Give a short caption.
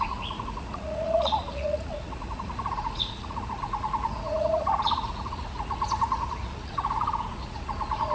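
Male maroon oriole calling.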